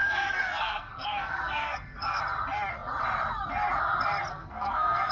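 Chickens clucking and crowing, their calls overlapping almost without a break.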